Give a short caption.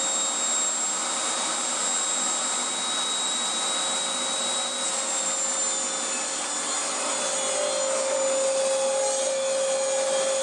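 A Ridgid shop vacuum switches on, spins up and runs steadily as dust extraction for a table saw.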